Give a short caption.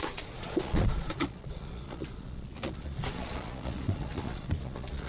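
Scattered knocks and clatter.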